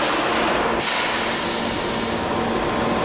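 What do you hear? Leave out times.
Bodor T6A tube laser cutting machine running while it works square carbon-steel tube: a loud, steady machine hiss over a low hum.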